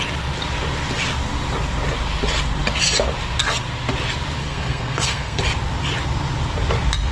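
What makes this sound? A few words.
frying pan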